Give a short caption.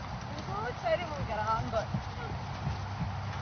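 Hoofbeats of a paint gelding under saddle moving over grass, soft irregular thuds, with faint voices behind.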